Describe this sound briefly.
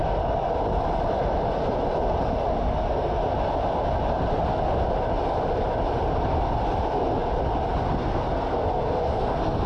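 Passenger train carriage running along the track: a steady rumble and rattle of the wheels on the rails, heard from a carriage window.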